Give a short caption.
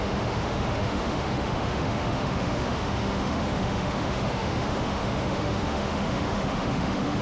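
Corn picker working through standing dry corn, its machinery and tractor engine running in a loud, steady mechanical din as it picks ear corn.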